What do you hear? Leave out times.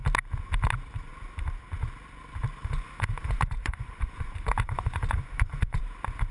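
Dirt bike engine running as it rides a rough trail, heard with constant irregular thumps and jolts from bumps and wind on the microphone.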